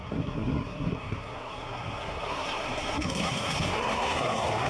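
A road vehicle's engine running and approaching, growing steadily louder over a low hum.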